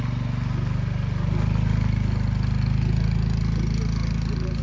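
Small step-through motorcycle engine pulling away with two riders aboard, revving up about one and a half seconds in and then running steadily as it moves off.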